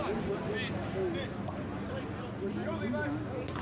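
A soccer ball kicked with a sharp thud near the end, with a lighter knock earlier, over distant shouts and calls of players on the field.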